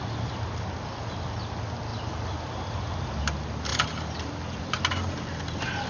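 Plastic dash trim bezel being worked loose from its clips: a handful of sharp clicks and snaps from about halfway through, over a steady low hum.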